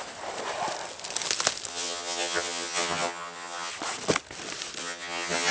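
Steady crinkling and rustling with many scattered sharp crackles, the sound of dry material being handled or crushed.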